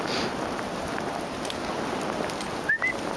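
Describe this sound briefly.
Dog sled gliding over packed snow behind a running team: a steady crackling hiss of runners and paws on the trail.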